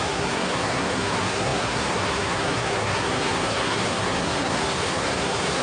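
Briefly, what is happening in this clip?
Wahnapitae River rapids rushing steadily over rock.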